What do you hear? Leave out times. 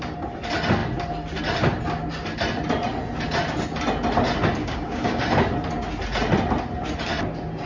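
Factory machinery running, with irregular clicks and knocks over a steady whine.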